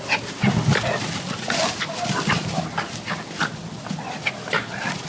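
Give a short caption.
Dogs play-fighting: a scatter of short, sharp dog yips and whimpers with irregular knocks and rustles.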